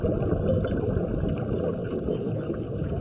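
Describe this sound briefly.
Muffled underwater ambience: a steady low rush of water noise.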